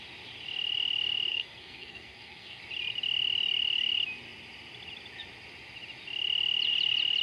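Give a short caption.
Insects trilling at dusk.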